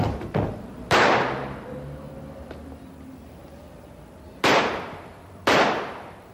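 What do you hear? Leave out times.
Revolver shots: six loud sharp shots, each trailing off in a long echo.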